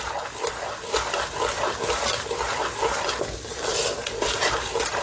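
Wooden spoon stirring a thick chocolate fudge mixture in an enameled pot, with repeated scraping strokes against the pot's sides and bottom and a few light knocks. The chocolate chips are being stirred into the hot sugar syrup to melt.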